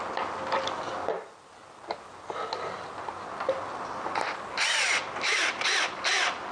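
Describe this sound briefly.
Harsh, repeated bird calls.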